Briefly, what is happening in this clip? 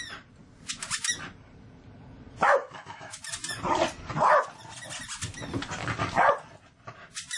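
A beagle-basset hound puppy barking and letting out high yips and squeals in excited play, in short bursts that come in clusters, with a couple of brief lulls.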